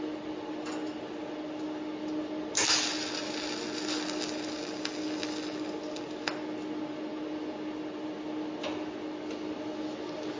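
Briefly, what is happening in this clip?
MIG welder tack-welding a thin sheet-steel patch panel.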